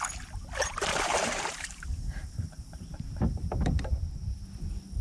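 Splashing water beside a kayak, one burst lasting about a second, typical of a hooked smallmouth bass thrashing at the surface as it is brought in. A few short knocks follow, over a low wind rumble.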